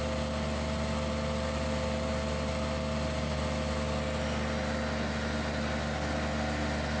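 Hoover Decade 80 upright vacuum running steadily on its normal speed: a steady motor hum with several held tones over a rush of air. It carries a vibration that the owner puts down to brushroll bearings worn by carpet freshener powder.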